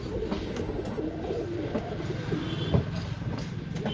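A loft of domestic pigeons cooing, with many overlapping low warbling calls. There is one sharp knock about three seconds in.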